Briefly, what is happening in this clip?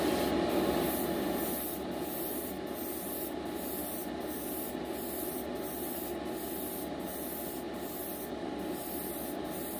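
Airbrush spraying paint.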